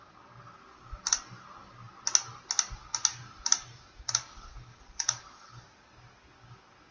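Computer mouse button clicking seven times over about four seconds, each click a quick double tick of press and release, as letters are picked one by one on an on-screen keyboard.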